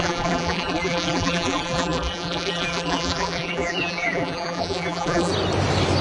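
Small birds chirping in short, quick notes over a steady open-air background. About five seconds in, a low engine rumble starts and grows louder.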